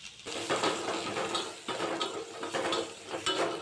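Curry leaves and chopped onions sizzling in hot oil in a steel pan, with many short sharp crackles as the leaves spit. It starts under half a second in, after a near-silent moment.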